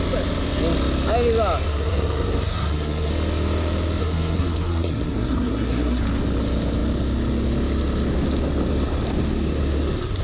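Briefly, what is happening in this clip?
Motorcycle engine running as the bike rides along a wet road, with wind buffeting the microphone.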